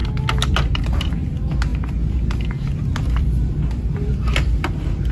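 Plastic shopping cart rolling over a hard store floor: a steady low rumble with scattered light clicks and rattles.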